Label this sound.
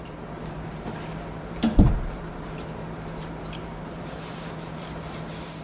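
room tone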